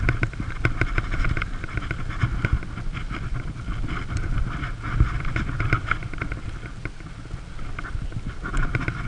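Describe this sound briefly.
Wind rumbling on the microphone, with irregular rustling and handling noise.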